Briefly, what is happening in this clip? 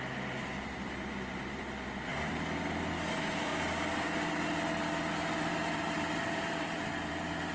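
Yanmar AW70GV combine harvester's engine running steadily while the machine unloads grain through its auger pipe.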